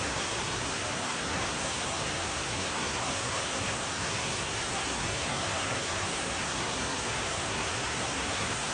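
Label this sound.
rushing water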